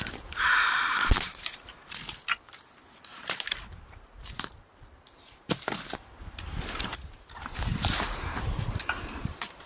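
Dry twigs and pine branches snapping and cracking, with rustling of brush, as someone forces a way through dense dry undergrowth. One sharp snap about a second in is the loudest, and scattered cracks follow through the rest.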